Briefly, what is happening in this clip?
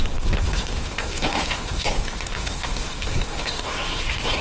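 Chicken wings sizzling on the grate of a charcoal kettle grill as they are turned with metal tongs. A steady hiss of cooking runs under many sharp pops and clicks from fat dripping onto the hot coals and the tongs on the grate.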